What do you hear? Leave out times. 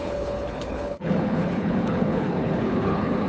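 Train noise throughout. First comes the steady ride noise inside a moving train carriage.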